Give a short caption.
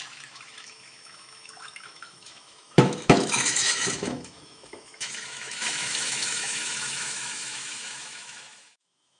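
Kitchen tap water running into a stainless steel pot of dried white beans as they are rinsed, with the beans swirled and the water poured off.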